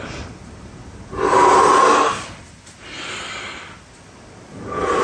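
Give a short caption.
A person breathing slowly and audibly.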